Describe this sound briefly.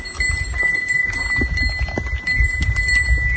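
A herd of cattle walking past on dry ground: irregular hoof knocks and shuffling over a low rumble. A thin, steady high tone sounds throughout.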